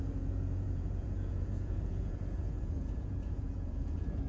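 Inside an Alexander Dennis Enviro200 single-deck bus on the move: steady engine and road noise with a deep rumble and a steady hum that drops away midway and comes back near the end.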